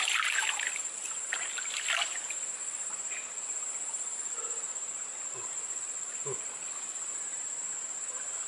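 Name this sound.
water splashing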